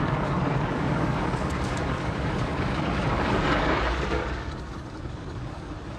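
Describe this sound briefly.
Running machinery and water of an automatic tunnel car wash.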